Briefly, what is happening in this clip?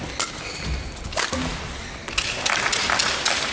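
Badminton racket strokes on a shuttlecock: a series of sharp, separate cracks.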